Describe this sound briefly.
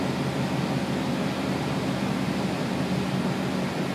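Scania DC9 9.3-litre five-cylinder diesel engine of a Scania K280UB city bus running steadily, heard from inside the passenger cabin as a low, even drone under a steady hiss of road and ventilation noise.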